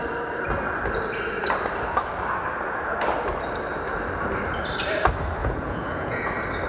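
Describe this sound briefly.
Badminton rackets striking shuttlecocks, sharp hits at irregular intervals, with sneakers squeaking on the wooden court floor. Steady chatter of many voices runs underneath, echoing in a large sports hall.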